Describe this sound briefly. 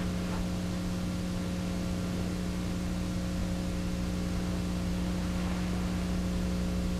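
Steady electrical mains hum with a faint hiss underneath, and no other sound.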